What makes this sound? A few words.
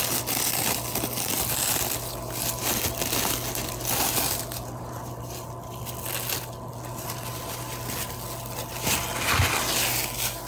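plastic wrap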